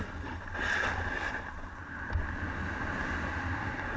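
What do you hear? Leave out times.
A snowboard sliding over packed snow, heard from a helmet-mounted camera, with wind rumbling on the microphone.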